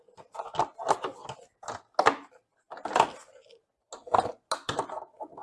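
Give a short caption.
Irregular knocks and clicks of a motorcycle's rear seat being pressed down and worked into place as its hooks are fitted into their slot.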